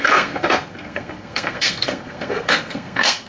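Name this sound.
juicer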